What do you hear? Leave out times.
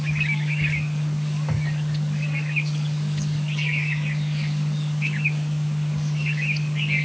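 Small birds chirping in quick, scattered bursts over a steady low hum.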